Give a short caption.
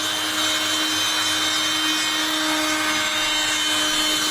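Homemade CNC router milling a gear-shaped outline into a wooden board: the spindle motor runs with a steady whine over the noise of the cut.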